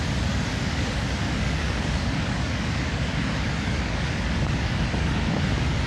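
Large waterfall and the swollen river rapids below it: a loud, steady rush of water, heaviest in the low end.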